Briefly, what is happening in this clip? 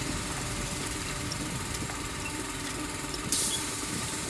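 Engine running steadily to power the hydraulic crane of an Avesta ATV timber trailer while the grapple lifts a log.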